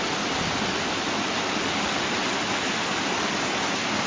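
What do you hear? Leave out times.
Small waterfall splashing over rocks into a pool: a steady rush of falling water.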